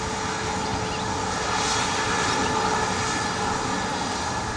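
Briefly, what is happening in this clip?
Jet engines of taxiing airliners running at low power: a steady whine over a low rumble.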